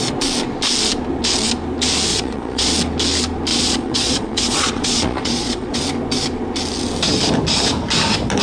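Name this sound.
spray paint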